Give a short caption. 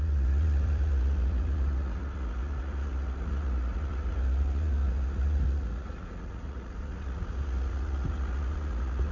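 Land Rover Discovery 2 engine as the vehicle creeps through a shallow stream crossing on a forest track, its pitch shifting as it is driven.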